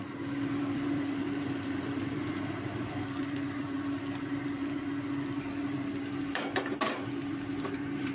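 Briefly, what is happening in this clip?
Spatula scraping and tossing rice in a hot wok during stir-frying, a dense sizzle full of small clicks and knocks.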